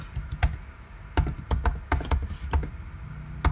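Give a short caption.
Typing on a computer keyboard: two quick runs of key clicks with a short pause between.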